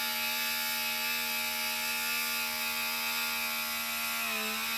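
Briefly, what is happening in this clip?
Small handheld rotary tool from a Harbor Freight kit whirring steadily as its felt polishing wheel buffs a gold grill; the whine shifts in pitch a few times as the wheel works the metal.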